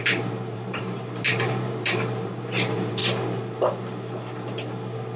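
African grey parrot's beak nibbling and chewing on wooden door trim: faint, scattered sharp clicks, about six over five seconds, with no steady rhythm.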